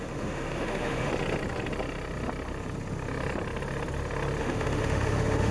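Mercury 2.5 hp two-stroke outboard running steadily at low throttle with its choke just taken off. Its hum grows slightly louder toward the end.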